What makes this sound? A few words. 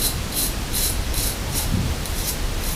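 straight razor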